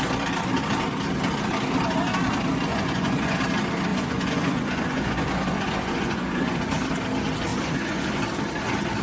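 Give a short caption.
Popcorn can packaging line machinery running with a steady mechanical hum.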